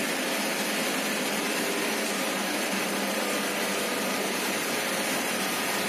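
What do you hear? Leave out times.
Olive oil mill machinery running steadily: a loud, continuous, even din with a few faint steady tones and no breaks.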